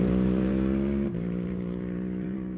Jacksons Ln, Scarborough, UK - Gold Cup 2020 ...
Gold Cup 2020 ... new comers practice and twins practice ... Memorial Out ... Olympus LS14 integral mics ...
September 2020